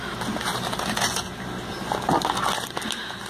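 Plastic food pouches crinkling and rustling softly as they are handled, with a few sharper crackles.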